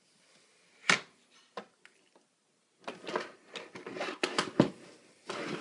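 Clicks and rattles of an AR-15 rifle being handled. There is one sharp click about half a second in, then a busier run of clatter from about two and a half seconds in as the rifle is moved about.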